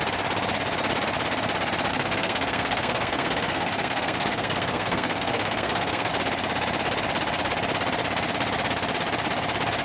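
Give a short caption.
A river boat's engine running loudly and steadily under way, a fast, even chugging with a constant tone over it.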